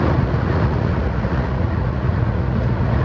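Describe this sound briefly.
Union Pacific diesel-electric locomotives hauling a double-stack intermodal freight train, their engines droning steadily over the rumble of the train rolling along the rails.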